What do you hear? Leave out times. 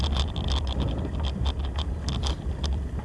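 Bicycle rolling along a rough sandy dirt track: steady tyre and rolling rumble with frequent sharp rattles and knocks as the bike jolts over bumps, heard through a bike-mounted camera.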